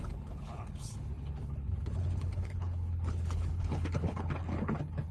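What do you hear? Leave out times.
BMW Z3's engine heard from inside the cabin, running at a steady pitch while cruising.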